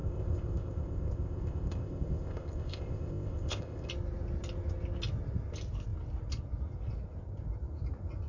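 Steady low rumble in a parked car's cabin with the engine and air conditioning running, with a steady hum that cuts off about five seconds in. Scattered sharp clicks of someone chewing a mouthful of burger.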